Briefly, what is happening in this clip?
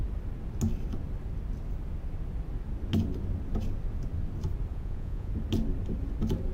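Diamond-painting drill pen tapping resin drills into a plastic tray and pressing them onto the adhesive canvas.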